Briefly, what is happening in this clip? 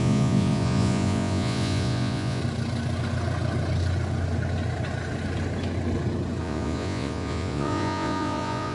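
Philippine National Railways train passing a level crossing: a steady low rumble and wheel clatter.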